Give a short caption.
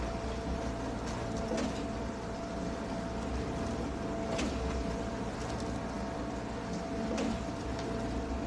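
Concrete mixer pump running steadily, with a constant pitched hum.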